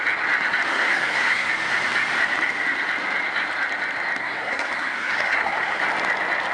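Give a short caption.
Model train running noise: the wheels of model coaches and a locomotive rolling along the rails in a steady close-up rattle and rush.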